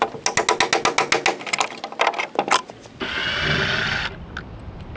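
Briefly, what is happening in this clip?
Hand tools at work on a fence panel.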